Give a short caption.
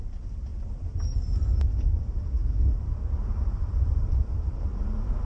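Engine and tyre noise heard inside the cabin of a BMW E46 3 Series on a wet road: a heavy low rumble, with the engine revving up and down a few times through manual gear changes.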